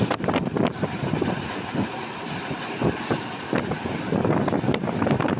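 Kartar combine harvester's diesel engine running as the machine drives slowly along the road, an uneven, loud rumble with irregular surges.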